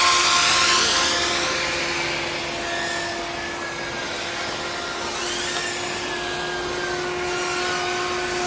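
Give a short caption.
Motors and ducted props of a small 2S brushless FPV whoop drone (Eachine Novice-I 75) in flight: a buzzing whine that rises and falls in pitch with throttle.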